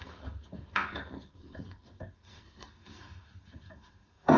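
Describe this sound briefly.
Sliced raw potatoes sliding and rustling out of a glass mixing bowl into a glass pie plate, with small clinks of glass.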